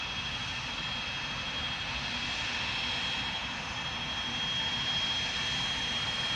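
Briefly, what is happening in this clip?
Dassault Falcon 900EX's three Honeywell TFE731 turbofans running at taxi power: a steady jet whine with several high tones, growing gradually louder as the jet comes closer.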